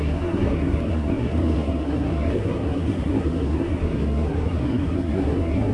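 Steady low rumble of indoor background noise in a large public building, with a brief hiss at the very start.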